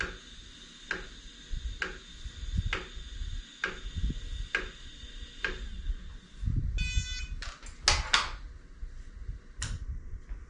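iOptron GEM28 goto mount slewing at high speed: a steady high motor whine with a regular clunk about once a second. The whine stops about six and a half seconds in, followed by a few louder knocks. The clunking is the unusual noise the owner suspects may be creating backlash in the mount.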